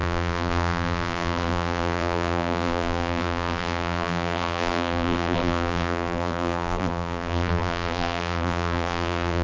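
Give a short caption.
Steady rush of river water with wind buffeting the microphone.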